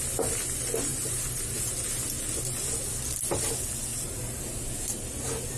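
Flour roasting in hot ghee in a non-stick kadai: a faint, steady sizzle, with a wooden spatula scraping and tapping against the pan at irregular moments as it stirs, several strokes coming close together near the end.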